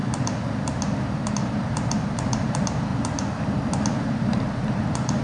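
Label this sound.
computer mouse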